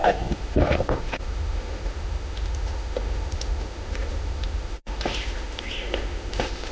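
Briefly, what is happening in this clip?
Close-up mouth sounds of drinking and eating.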